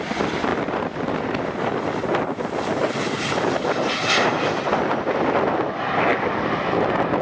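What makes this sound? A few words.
jet engine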